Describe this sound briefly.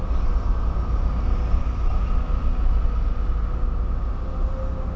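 Diesel engines of dump trucks and excavators running, a steady heavy rumble.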